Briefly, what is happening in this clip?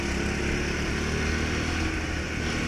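Go-kart engine running at speed on a track, its pitch rising and falling as the kart accelerates and slows through the corners, with a steady rush of wind and road noise on the onboard microphone.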